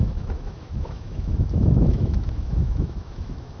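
Wind buffeting the microphone: a low, uneven rumble that swells and fades, loudest around two seconds in.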